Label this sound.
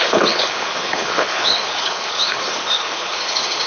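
insects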